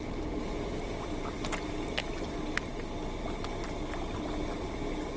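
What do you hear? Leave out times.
Pond water sloshing and trickling as a crowd of koi splash at the surface.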